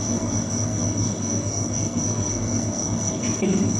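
A steady, high-pitched insect chirp pulsing evenly throughout. One brief louder sound comes about three and a half seconds in.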